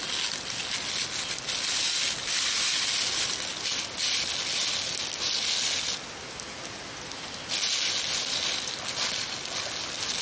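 Thin plastic bag crinkling and rustling as a hand rummages in it, in irregular bursts, with a pause around six seconds in.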